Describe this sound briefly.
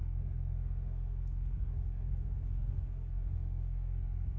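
Steady low rumble of a double-decker bus running, heard from its upper deck, with a few faint clicks and rattles over it.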